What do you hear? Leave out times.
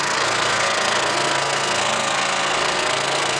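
Toro push mower's small single-cylinder engine running steadily on wood gas from a home-built gasifier.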